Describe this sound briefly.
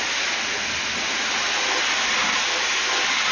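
High-pressure washer spraying a steady jet of water, rinsing foam off a car's body and wheels.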